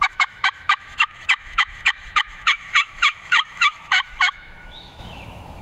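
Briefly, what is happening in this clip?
Turkey calling.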